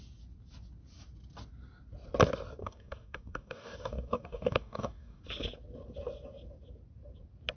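Handling noise from hands on a plastic display turntable: a string of light clicks and scrapes, with one sharp click about two seconds in.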